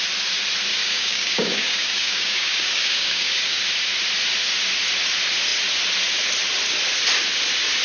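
Water spraying out of a kitchen stove's burners with a steady hiss, and a single knock about one and a half seconds in.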